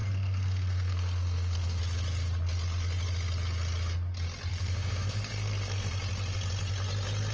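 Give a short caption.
Truck engine running hard with a steady low drone.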